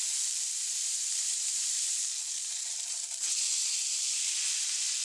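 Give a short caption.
A boneless ribeye steak sizzling in a hot cast-iron skillet as its edges are seared, the meat held up on a fork.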